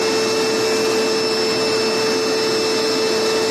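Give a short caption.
Hoover Max Extract All-Terrain carpet cleaner running with a loud, steady motor whine as its motorised stair tool scrubs and sucks water out of the carpet.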